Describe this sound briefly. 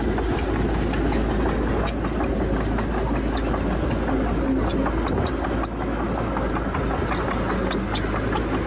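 Bulldozer's diesel engine running steadily, with many small clanks and knocks over it.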